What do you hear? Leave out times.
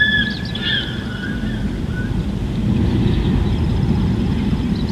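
Wild birds calling over outdoor background noise.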